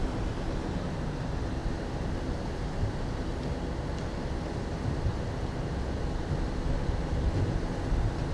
leipzig, nathanaelkirche. kindergruppe und die müllabfuhr.
vor der nathanaelkirche. eine kindergruppe geht vorbei und dann kommt ein fahrzeug von der müllabfuhr vorbei.